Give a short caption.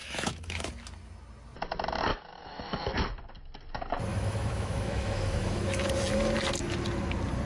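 Plastic skull mask cracking and crunching in a series of sharp snaps under a car tyre. After a cut, the car runs steadily as its tyre rolls over a toy severed hand in a plastic tray, with a few crackles as the tray gives way.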